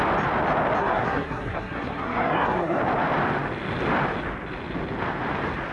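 Wind rushing over the microphone in paraglider flight, a steady rush that swells and eases every second or so.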